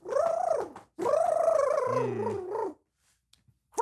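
A high-pitched voice cheering in two long, drawn-out calls, with a lower voice joining briefly about two seconds in.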